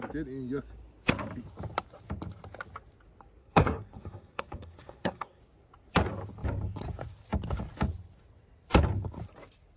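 Lump of minced lamb lifted and slapped down hard into a stainless-steel bowl, four heavy slaps about two and a half seconds apart. This is the mince being kneaded and firmed for lule kebab.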